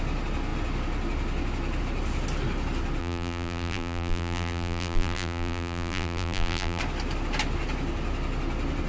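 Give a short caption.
Samsung air purifier fan running on high, a steady rush of air, with a sheet of paper held in the outflow fluttering and crackling in scattered short clicks over a steady low hum.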